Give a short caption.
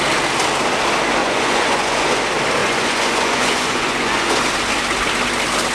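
Diesel railcar running along the line, heard from inside a carriage with open windows: a steady engine drone over rushing wheel and wind noise.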